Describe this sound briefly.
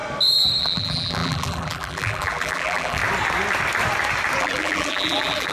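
Gym sounds of a youth basketball game: sneakers squeaking on the hardwood court and a basketball bouncing, with spectators' voices in a large echoing hall.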